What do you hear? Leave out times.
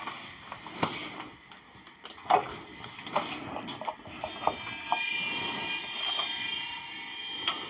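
Oil draining from a lathe gearbox into a round metal drain pan.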